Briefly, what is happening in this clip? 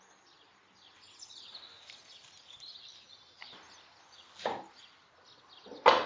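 A hatchet striking firewood.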